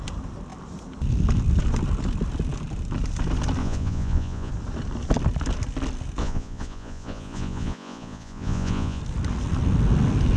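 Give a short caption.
Mountain bike ridden fast on a dirt trail, heard through an action camera: wind buffeting the microphone over tyre rumble on dirt, with frequent rattles and knocks from the bike over bumps.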